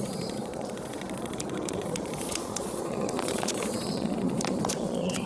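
Leaves and twigs rustling and crackling as someone pushes through dense scrub, with scattered sharp snaps, several close together in the second half.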